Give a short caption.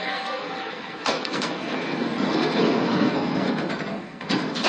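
Station noise, with a train heard before it, coming in through the hydraulic elevator's open doorway.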